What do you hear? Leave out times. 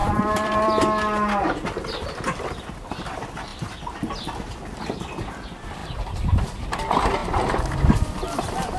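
Cattle mooing.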